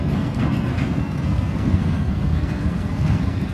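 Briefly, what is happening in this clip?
Double-stack intermodal freight train's loaded well cars rolling past at speed: a steady low rumble of steel wheels on rail, with scattered clicks.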